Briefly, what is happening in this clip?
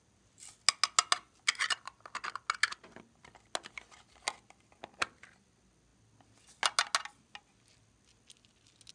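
Small plastic topping containers being handled and opened, with foam beads, sequins and glitter shaken out onto slime in glass dishes, heard as short, separate rattling and crinkling bursts.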